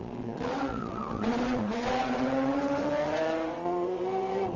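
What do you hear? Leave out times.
BMW M3 race car's engine revving hard under acceleration.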